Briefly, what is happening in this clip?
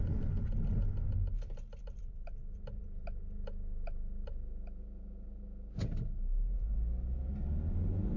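2.0-litre four-cylinder turbo-diesel of a Peugeot Expert van, heard from inside the cab, running steadily under load.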